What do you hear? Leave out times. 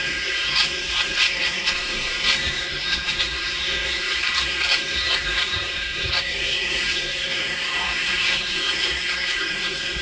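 Budget pen-style electric nail drill running with a steady high motor whine, its fine bit working the cuticles and the hard skin at the side of the nail, with irregular light ticks over the whine.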